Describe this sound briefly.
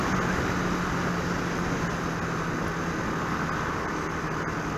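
Yamaha Fazer 250 single-cylinder motorcycle riding at steady speed in the rain: the engine runs evenly under a constant rush of wind and wet-road noise.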